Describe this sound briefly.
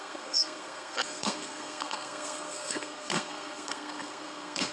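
Handling noise: about a dozen soft clicks and taps at irregular intervals, over a faint steady hum.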